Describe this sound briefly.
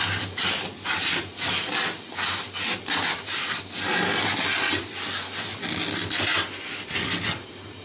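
A sewing-machine needle set in a homemade circle cutter scraping round and round on a Sunmica laminate sheet to score out a disc, in a long run of short, uneven scraping strokes with a couple of brief pauses.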